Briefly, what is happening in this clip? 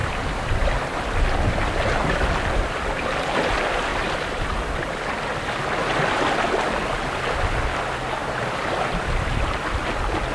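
Sea water washing and lapping, a faint wavering hiss.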